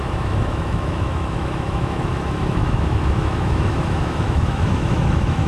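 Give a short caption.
Motorbike riding along an open road: the engine runs steadily under a dense low rumble of wind and road noise.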